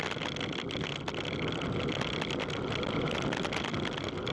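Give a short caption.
Loud, steady wind rush and rattle on the microphone of a camera riding along on a moving bicycle.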